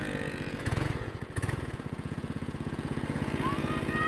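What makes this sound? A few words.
dirt bike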